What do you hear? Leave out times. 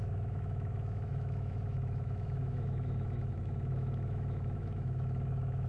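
Boat motor running steadily at an even pitch, with no change in speed.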